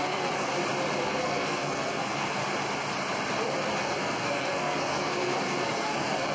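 Steady rushing noise of electric wall fans running in a large hall, with faint indistinct voices underneath.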